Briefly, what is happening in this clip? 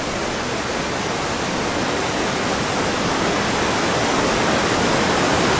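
Rushing mountain creek, white water pouring over rocks in a steady hiss.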